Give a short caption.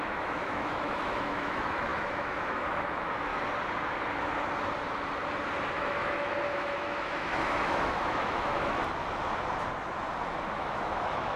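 The four Rolls-Royce Trent 970 turbofans of an Airbus A380-841 running at taxi power.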